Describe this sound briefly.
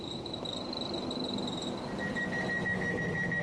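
Transport for Wales diesel multiple unit pulling into the platform and slowing to a stop.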